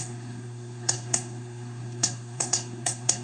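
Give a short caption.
Computer mouse button clicking irregularly, often in quick pairs, as each pen stroke of a handwritten signature is drawn with the mouse. A faint steady low hum runs underneath.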